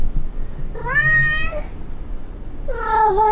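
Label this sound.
cat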